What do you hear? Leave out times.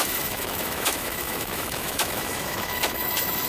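Steady, loud helicopter cabin noise.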